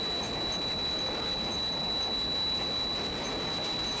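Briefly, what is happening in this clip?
Steady running noise of a train heard from inside the locomotive cab, an even rumble and rattle with a thin, steady high-pitched whine over it.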